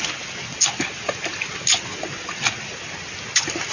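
A person eating fruit close to the microphone: wet mouth clicks and lip smacks while chewing and sucking. Four sharper smacks come roughly a second apart, with softer ticks in between.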